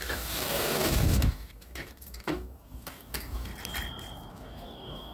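A window being slid open: a scraping rush of the sash lasting over a second, followed by a few clicks and knocks of the frame. After that a faint thin high tone comes and goes from about halfway through.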